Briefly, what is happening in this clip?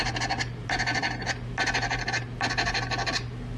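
A scratch-off lottery ticket being scratched with a coin-shaped scratcher.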